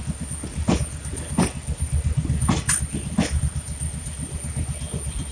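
Passenger train coaches rolling past on the track: a steady low rumble with sharp wheel clacks over rail joints, coming in pairs about two seconds apart.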